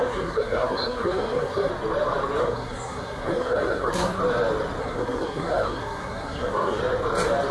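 Indistinct background voices talking throughout, with a sharp click about three and a half seconds in and a fainter one near the end.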